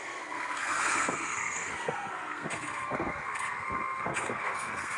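A truck engine running, then from about one and a half seconds in, a shovel digging into gravel and rocks, with irregular scrapes and knocks.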